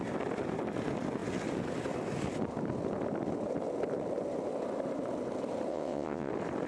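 Longboard's urethane wheels rolling fast over pavement: a loud, steady rushing rumble, with wind on the microphone.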